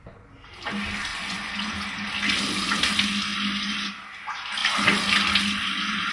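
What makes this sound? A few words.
water tap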